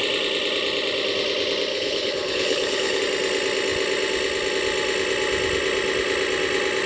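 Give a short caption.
Radio-controlled tracked dump truck driving over gravel.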